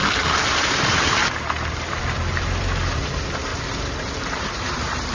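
Car tyres hissing and splashing through wet mud and water on a dirt track, over a low rumble from the car. The hiss is loudest at first and eases about one and a half seconds in.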